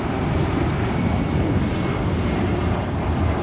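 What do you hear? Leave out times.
Jet airliner engines running loudly.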